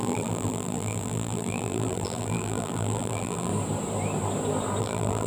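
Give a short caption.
Outdoor ambience: a steady low hum under a steady high insect whine.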